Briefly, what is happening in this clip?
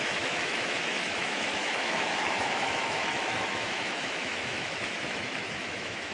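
Large arena crowd applauding, slowly dying away.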